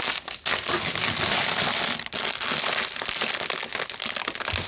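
Plastic bags of grain crinkling and rustling as a hand squeezes and shifts them on a shelf, with scattered sharp crackles.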